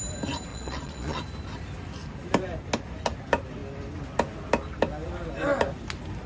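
Large knife chopping fish on a wooden chopping block: irregular sharp knocks of the blade striking the wood, coming in a quick run in the middle and once more near the end. Faint voices in the background.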